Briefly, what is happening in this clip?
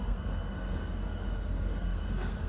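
Diesel-electric freight locomotives, a Santa Fe-painted unit leading a BNSF unit, moving slowly with a steady deep engine rumble.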